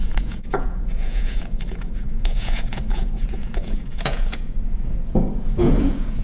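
Paper sail rustling as it is slid onto the wooden mast of a paddleboat model, with light clicks and knocks of the wooden boat and tools being handled on a workbench, the loudest a thud around five and a half seconds in.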